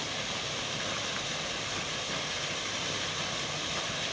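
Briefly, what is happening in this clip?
Small waterfall spilling off a rock ledge and splashing onto stones.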